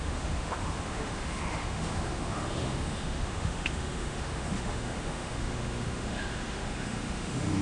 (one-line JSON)
{"title": "Paseo de Isaac Peral, Águilas, Murcia, España - Aguilas Port", "date": "2021-02-27 13:19:00", "description": "A soundscape about the pandemic public expresion of people, we still wearing masks. The sound of the little blops of the water arround the parked boats, is a beautifull sound for being interpreted with flutes.", "latitude": "37.40", "longitude": "-1.58", "altitude": "6", "timezone": "Europe/Madrid"}